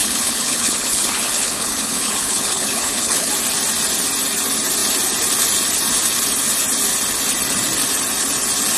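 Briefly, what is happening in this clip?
Several arc-welding torches of an automatic cuplock scaffolding welding machine welding at the same time, giving a steady hiss.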